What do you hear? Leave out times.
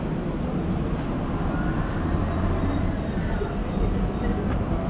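Busy city street ambience with steady traffic noise.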